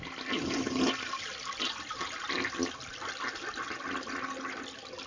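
Toilet flushing, a rush of water that runs on throughout.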